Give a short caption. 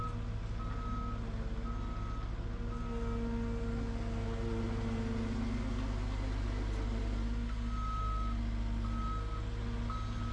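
Diesel engine of compact earthmoving equipment running steadily under work.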